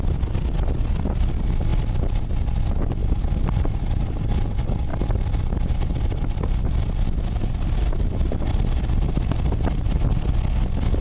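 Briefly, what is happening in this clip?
Motorcycle cruising at a steady speed: engine running under loud, low wind rumble on the microphone.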